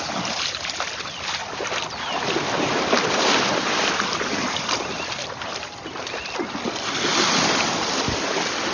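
Gulf of Mexico surf washing onto the beach, swelling and fading three times, a few seconds apart, with wind buffeting the microphone.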